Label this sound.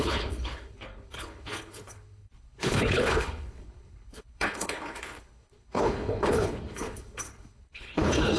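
impacts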